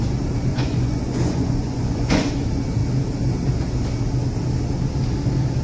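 Small metal parts and tools knocking and clinking on a workbench as they are handled: a few short sharp knocks, the loudest about two seconds in, over a steady low hum.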